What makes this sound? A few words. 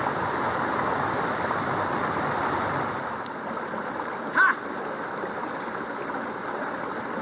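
stream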